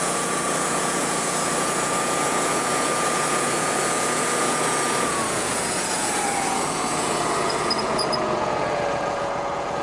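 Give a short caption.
Wood-Mizer portable bandsaw mill running and cutting through a black walnut log.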